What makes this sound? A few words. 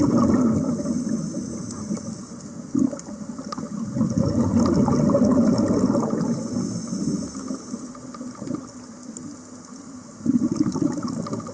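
diver breathing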